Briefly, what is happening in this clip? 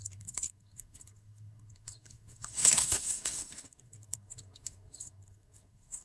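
Thin plastic bag rustling and crinkling close to the microphone, with scattered small clicks and taps from handling.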